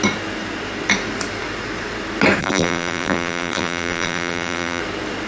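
Metal ladle clinking against a saucepan of soup: a few separate light clicks, with a louder quick cluster of knocks about two and a half seconds in.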